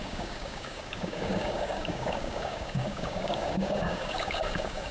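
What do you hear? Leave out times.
Shallow sea water heard from underwater: muffled, uneven sloshing and gurgling that swells and fades, with a few brief knocks.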